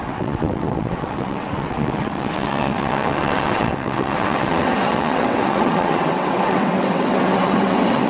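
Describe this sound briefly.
Passenger coaches of a diesel-hauled train rolling past close by, with wheel clatter on the rails.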